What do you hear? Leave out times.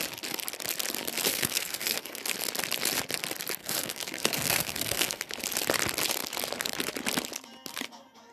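Continuous crackling rustle of something rubbing against the microphone, made up of many small scratchy clicks.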